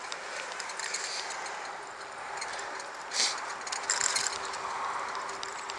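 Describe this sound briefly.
A bicycle being ridden, probably across grass toward a paved path.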